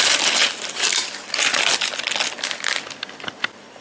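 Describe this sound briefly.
Plastic bag of frozen sweet corn crinkling as the kernels are shaken out into a stainless steel pot.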